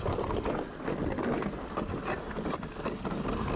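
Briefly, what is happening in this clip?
2020 Specialized Enduro mountain bike descending dirt singletrack, heard from a camera on the bike: steady tyre noise on dirt, frequent rattles and knocks as it goes over bumps, and wind on the microphone.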